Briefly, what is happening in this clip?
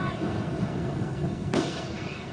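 Aerial fireworks.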